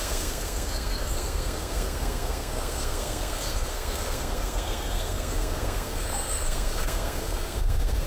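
Footsteps on a soft, mossy forest floor with scattered short, high bird chirps and a low rumble that grows louder about seven and a half seconds in.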